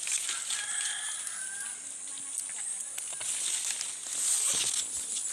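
Guava tree leaves and branches rustling sharply as a fruit is handled and pulled, loudest about three-quarters of the way in. A rooster crows faintly in the first couple of seconds.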